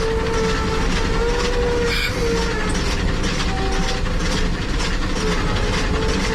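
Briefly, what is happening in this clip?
Cab of a Shay geared steam locomotive under way: a steady, loud mix of running-gear clatter and rail noise with a quick, even beat. Brief wavering squeals come and go.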